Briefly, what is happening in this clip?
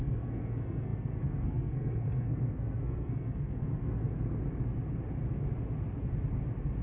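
Steady low rumble of a car driving, engine and tyre noise heard from inside the cabin.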